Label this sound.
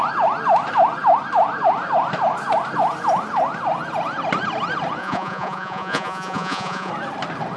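siren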